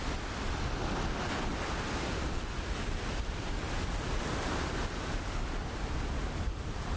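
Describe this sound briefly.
Ocean surf washing in and out in slow swells, with wind buffeting the microphone as a steady low rumble.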